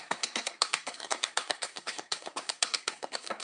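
A deck of cards being shuffled by hand: a fast, even run of light card taps and slaps, about ten a second, that stops just before the end.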